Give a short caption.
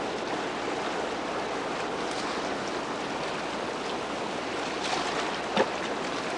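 Steady roar of whitewater in a big river rapid. A few short, sharper sounds cut through it.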